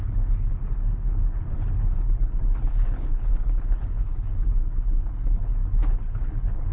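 Tyre and road noise inside a Tesla's cabin as it rolls along a dirt road: a steady low rumble of tyres on packed dirt, with no engine sound. One short click from the road about five and a half seconds in.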